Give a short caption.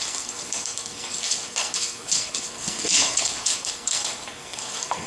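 Irregular crunching clicks of a praying mantis chewing through a large beetle's hard shell.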